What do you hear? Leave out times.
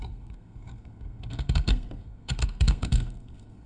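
Steel seal-carving knife cutting into a seal stone held in a carving clamp: irregular sharp clicks and short scratchy scrapes as the blade chips the stone.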